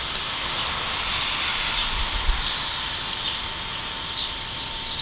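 Steady low microphone hiss with a few faint chirps, likely birds outside, and a soft computer mouse click as a dialog is opened.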